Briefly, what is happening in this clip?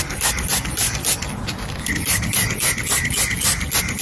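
Hand-held plastic trigger sprayer pumped rapidly, misting an antibacterial solution onto a succulent.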